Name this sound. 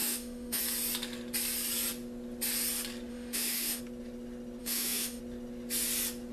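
spray paint can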